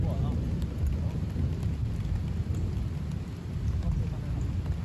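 Heavy rain drumming steadily on a plastic tarp shelter overhead, a dense low rumble with sharp drop ticks scattered through it, over the hiss of rain falling on the river.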